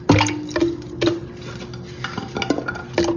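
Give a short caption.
Metal kitchen utensils clinking against a cooking pot.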